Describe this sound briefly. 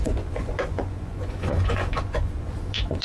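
Scattered clicks and knocks of a pair of steel Baoding balls being picked up and handled.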